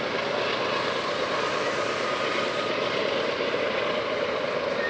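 GE ES44AC diesel-electric locomotive leading a heavy grain train up a grade: a steady drone of the engine working under load, mixed with the rumble of the train.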